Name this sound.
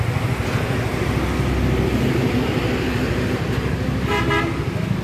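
car horn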